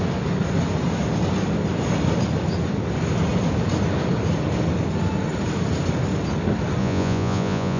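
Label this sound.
freight train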